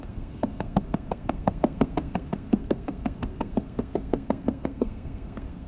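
A rapid, even run of sharp knocks, about six a second, starting about half a second in and stopping about four and a half seconds later, over a steady low hum.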